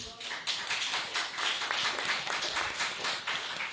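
Congregation applauding: many hands clapping in a dense, uneven patter, beginning just after the preacher's last words.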